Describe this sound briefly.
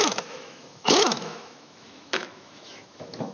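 Impact wrench on a car's wheel nuts, run in four short bursts to loosen and spin them off for wheel removal.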